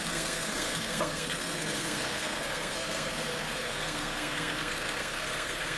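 Tap water running steadily into a disposable aluminium foil pan in a sink, filling it to a shallow depth.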